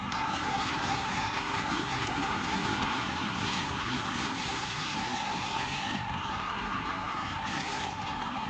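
A 30-year-old hammer knife mower runs steadily, its engine drone and a constant high whine over a rushing, crackling noise as its flail blades shred medake (Simon bamboo) stems into chips.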